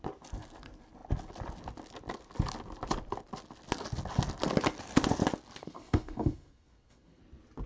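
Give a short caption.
Plastic shrink wrap crinkling and tearing as it is stripped off sealed trading-card boxes, mixed with light knocks of the cardboard boxes being shifted and restacked. The crackling comes in several runs.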